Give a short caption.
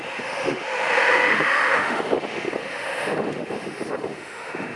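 Airbus A320neo's Pratt & Whitney geared turbofan engines running at low taxi thrust.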